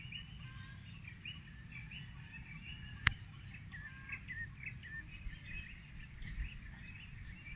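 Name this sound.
birds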